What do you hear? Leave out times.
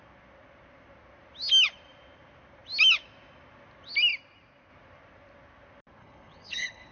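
Bald eagle calling.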